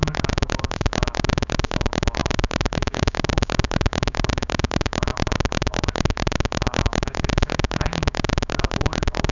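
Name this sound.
audio glitch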